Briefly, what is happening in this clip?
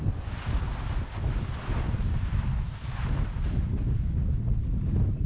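Strong wind buffeting the microphone of a camera mounted on an open vehicle: a dense, deep rumble that swells and dips in gusts.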